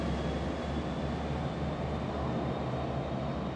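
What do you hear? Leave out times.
Comboios de Portugal Series 3400 electric multiple unit approaching the station: a steady low rumble and hum.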